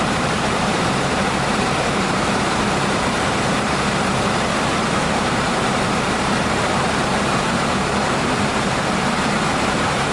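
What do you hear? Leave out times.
Helicopter in flight heard from inside the cabin: a steady, loud rush of engine and rotor noise with a few constant hum tones, unchanging in level.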